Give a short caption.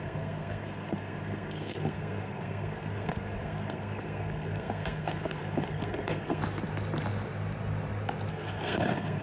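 Packing tape being picked at and torn off a cardboard box.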